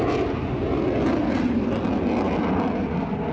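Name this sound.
aircraft engine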